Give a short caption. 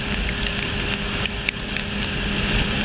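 Sport motorcycle cruising at steady speed on a wet road: a steady engine hum under the rush of wind and tyre spray, with raindrops ticking against the camera.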